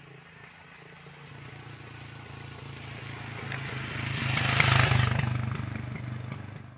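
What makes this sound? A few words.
motor vehicle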